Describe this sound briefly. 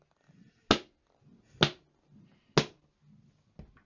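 Foley footsteps made with a shoe held in the hand and struck on a hard surface.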